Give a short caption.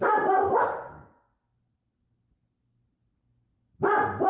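A dog barking.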